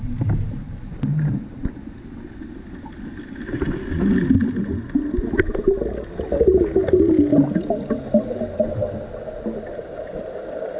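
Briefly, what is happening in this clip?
Underwater sound picked up by a diver's action camera: water rushing and gurgling around the housing, with scattered sharp clicks and knocks.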